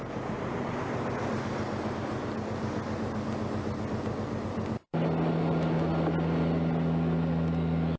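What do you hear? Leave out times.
Engine drone and rushing noise heard aboard the craft filming a sea chase, broken by two short dropouts where the footage is cut. First comes a noisy rush over a low engine hum.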